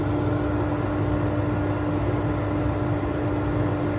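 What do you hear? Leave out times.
Wood lathe running steadily with a constant motor hum while 120-grit sandpaper rubs against the spinning oak handle.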